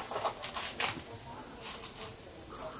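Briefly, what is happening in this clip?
Steady high-pitched chorus of night insects, with scattered soft knocks and rustles over it.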